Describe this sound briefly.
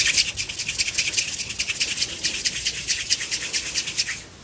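Hands rolling a ball of polymer clay between the palms.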